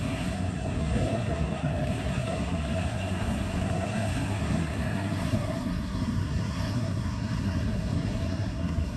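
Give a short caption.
XCMG rigid mining dump truck driving by under load: a steady low engine rumble with a thin whine above it that slowly falls in pitch as the truck moves away.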